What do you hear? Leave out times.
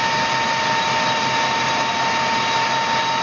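Colchester lathe running under power while a ball-turning cutter cuts a copper bar.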